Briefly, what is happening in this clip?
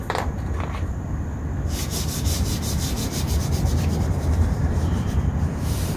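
Pastel stick scratching across drawing paper: a few separate strokes.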